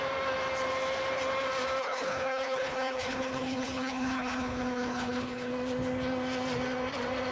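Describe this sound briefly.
Radio-controlled model speedboat's motor running flat out as the boat planes across the water, a steady tone with a hiss of spray underneath.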